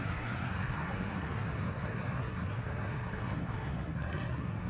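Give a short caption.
Embraer Praetor 600 business jet's twin Honeywell HTF7500E turbofans flying past.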